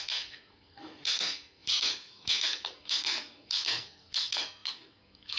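Plastic blowback action of a 3D-printed PLA M9 Beretta rubber band pistol clacking as it is cocked and fired, about ten sharp clicks a little over half a second apart, each trailing off in a brief rasp.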